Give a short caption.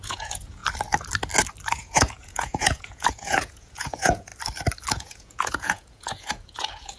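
A shepherd-mix puppy chewing a bone.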